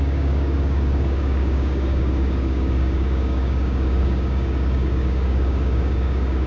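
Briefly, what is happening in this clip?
Single-engine light aircraft's engine and propeller droning steadily, heard inside the cockpit.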